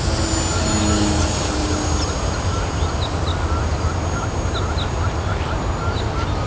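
RC model plane's motor droning steadily as it flies by, dying away about two seconds in. Birds chirp repeatedly over a low background rumble.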